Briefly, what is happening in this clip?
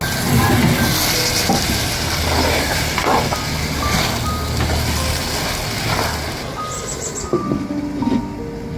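Chicken curry in coconut milk simmering in a clay pot: a steady hiss of bubbling and sizzling, broken by a few brief dropouts.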